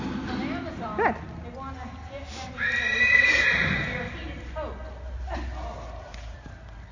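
A horse whinnying once, a long high call of about a second and a half starting about two and a half seconds in; it is the loudest sound here.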